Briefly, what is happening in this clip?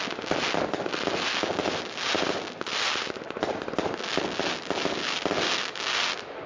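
Fireworks display.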